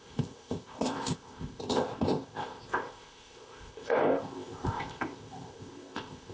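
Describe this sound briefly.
Light metallic clicks and taps of a hex key working the set screw on a chrome faucet handle.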